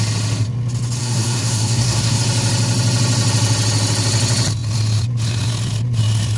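Wood lathe running with a steady low hum while a turning tool cuts a spinning green Sissoo (Indian rosewood) bowl blank. The hissing scrape of the cut stops briefly about half a second in and several times near the end.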